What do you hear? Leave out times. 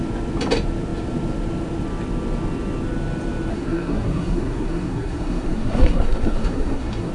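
Steady hum inside the cab of a Berlin S-Bahn electric train standing at a platform, with scattered clicks and a few faint short tones.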